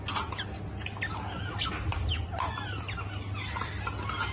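Otters giving rapid, overlapping high-pitched squeaks and chirps, with one sharp click about two and a half seconds in.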